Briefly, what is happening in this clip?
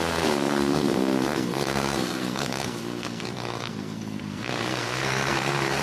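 Outlaw kart racing engines running and revving on a dirt track, the pitch rising and falling again and again as karts pass.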